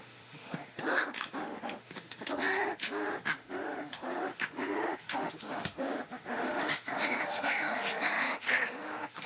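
Three-week-old pit bull puppies growling in play as they wrestle, many short overlapping calls one after another.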